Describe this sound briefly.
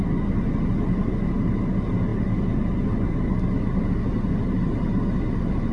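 Steady low rumble of a car engine idling, heard from inside the car, with a faint steady high tone over it.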